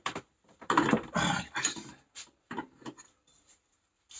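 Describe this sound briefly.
Irregular metal knocks and scraping as the threaded collar of a coil-over shock absorber clamped in a vise is worked.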